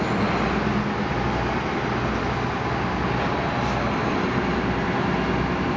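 Steady background noise: a continuous low rumble and hiss, with no distinct events.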